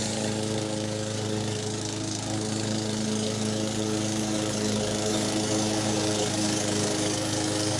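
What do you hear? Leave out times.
Honda HR194 push mower's engine running steadily while it cuts grass, now staying running after a carburetor blockage was cleared.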